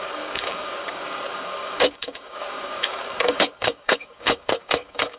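Pneumatic nail gun firing nails through wooden slats into a pallet-board floor: a sharp shot about two seconds in, then a rapid run of about eight shots, three to four a second, near the end.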